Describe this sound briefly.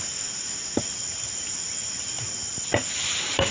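Sharp knocks with a metallic ring as the steel socket of a palm-harvesting chisel (dodos) with a broken wooden handle is struck against a wooden beam: a few scattered blows.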